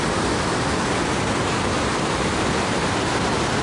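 A large waterfall's falling water: a steady, unbroken rushing noise with no change in level.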